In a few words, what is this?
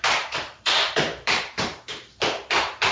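hand tapping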